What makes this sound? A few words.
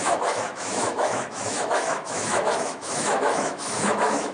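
body filler file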